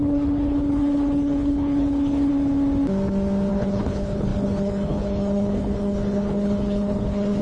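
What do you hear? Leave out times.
Kawasaki Ninja ZX-25R's 249 cc inline-four running through a Yoshimura R11 exhaust while riding.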